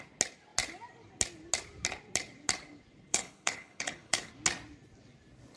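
Bharatanatyam teacher's wooden stick (thattukazhi) struck on a wooden block (thattu palagai), beating time for the dance steps: sharp, even knocks about three a second that stop about four and a half seconds in.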